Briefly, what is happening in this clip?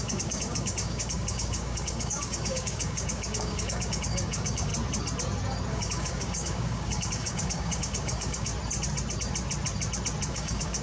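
Perched male ruby-throated hummingbird giving short, high chip notes now and then. Behind them runs a steady, fast, high-pitched pulsing, over a low steady rumble.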